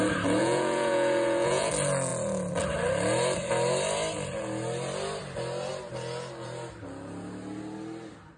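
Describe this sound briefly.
Chevrolet Camaro SS V8 doing a burnout. The engine is held at high revs while the rear tyres spin and smoke.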